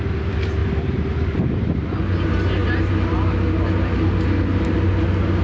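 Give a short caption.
Steady low drone of a ferry's engines and machinery, heard from the open deck.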